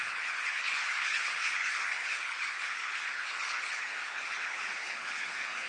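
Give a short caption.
A large flock of birds calling all at once: a loud, dense, steady chorus with no single call standing out.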